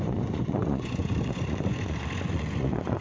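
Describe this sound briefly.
Powertrac 39 hp diesel tractor engine working hard under the load of a trailer.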